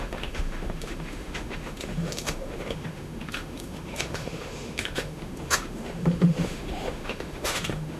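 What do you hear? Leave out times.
Close-miked chewing and biting as two people eat forkfuls of fries and rice, faint, with scattered small crunches and soft clicks.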